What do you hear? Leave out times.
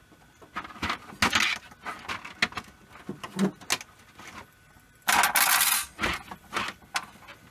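Small clicks, taps and rustles of a soldering iron handpiece and its cable being handled and unscrewed while a dead iron is checked for a faulty wire or connector.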